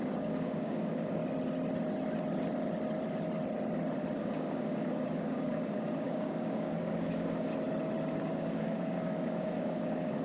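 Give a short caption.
Tractor engine running steadily, its note drifting slightly up and down.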